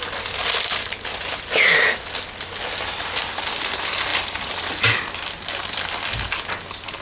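Thin clear plastic bag crinkling and rustling faintly as two cats shift around inside it. There is one louder, sharper sound about one and a half seconds in.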